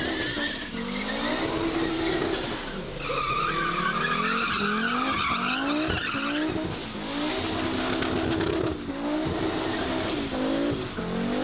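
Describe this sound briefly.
A car drifting.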